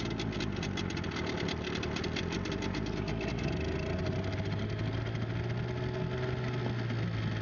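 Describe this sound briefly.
A 15-horsepower outboard motor catches just after being started on choke and runs unevenly at low revs, its pitch wandering up and down.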